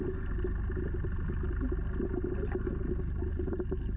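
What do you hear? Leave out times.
Muffled underwater rumble and steady hum picked up by a submerged camera.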